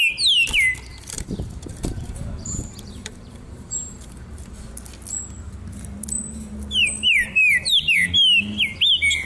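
Caged songbird singing runs of quick, downward-slurred whistled notes: a burst at the start and another about six and a half seconds in, with faint short high chips between them.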